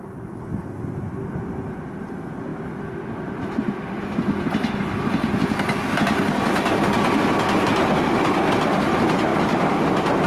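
LEGO model train running on plastic track, growing steadily louder as it approaches, with its wheels clicking rapidly over the track joints for the second half as it passes close by.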